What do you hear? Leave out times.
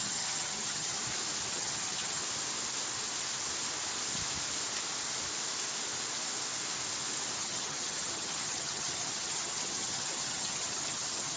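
Heavy rain pouring down, a loud even hiss.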